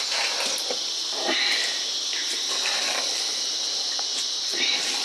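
A steady high-pitched insect drone, with soft squishes and dabs of a hand kneading flour dough mixed with milk in an aluminium pot. A louder touch comes about one and a half seconds in and again near the end.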